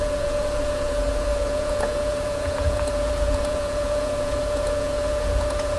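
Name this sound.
computer clicks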